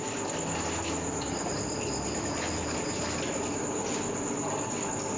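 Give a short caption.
Night chorus of crickets.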